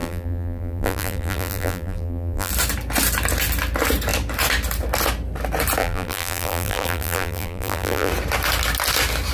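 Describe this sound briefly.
A puppy chewing a plastic water bottle, the plastic crunching and crackling in irregular clusters.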